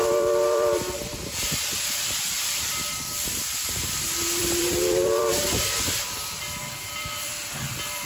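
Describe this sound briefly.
Steam whistle of the 2-8-2 locomotive 4501 sounding a chord of several notes.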